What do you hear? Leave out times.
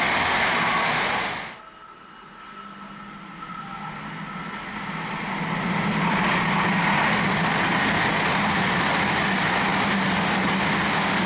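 Hayabusa Shinkansen bullet train running through the station at speed.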